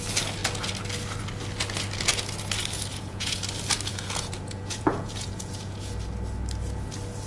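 Graph-paper pattern pieces rustling and sliding on a table as they are picked up, laid together and smoothed flat by hand, faint, with one sharper tap about five seconds in.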